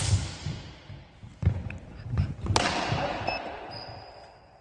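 Steel sidesword blades clashing twice, once right at the start and again about three seconds in, each strike ringing out in the hall's reverberation, with a thin metallic ring lingering near the end. Dull thuds of the fencers' feet on the wooden gym floor.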